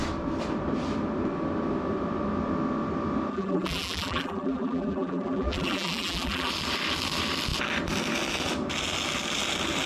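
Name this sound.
welder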